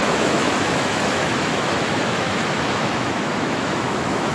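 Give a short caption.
Floodwater from an overflowing creek rushing across a paved road and churning over its edge: a steady, loud rush of water.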